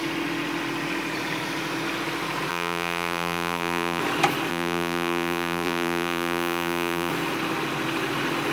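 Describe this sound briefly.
Bobcat 418 mini excavator's small diesel engine running steadily as it digs.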